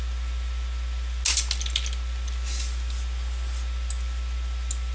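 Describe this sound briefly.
Typing on a computer keyboard in uneven bursts of key clicks.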